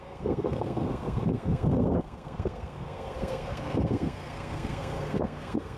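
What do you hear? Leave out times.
Engine of a 1979 John Deere 214 garden tractor running as it is driven toward the listener, a steady hum that grows louder as it nears. The owner thinks this engine is worn and needs a rebuild.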